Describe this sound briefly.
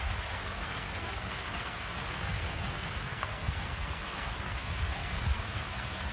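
Floating pond fountain spraying, its water falling back onto the pond surface in a steady hiss of splashing droplets, with a low, unsteady rumble underneath.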